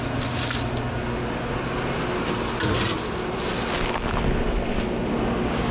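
Work sounds behind a sandwich shop counter: a sharp knock about two and a half seconds in, then a louder stretch of clattering, over a low steady hum.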